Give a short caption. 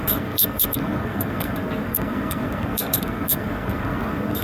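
Small scissors snipping hair: a string of light, sharp clicks at an irregular pace, a few louder than the rest, over a faint steady room hum.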